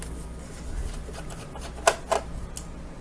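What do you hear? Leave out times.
Scattered light clicks and taps of small metal and plastic parts being handled and unscrewed by hand inside an opened all-in-one computer.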